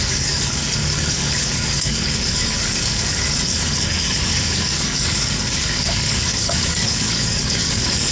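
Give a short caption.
Chicken frying in oil in a pan.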